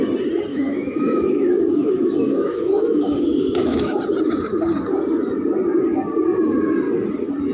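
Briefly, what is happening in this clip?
A flock of domestic pigeons cooing without a break, many calls overlapping.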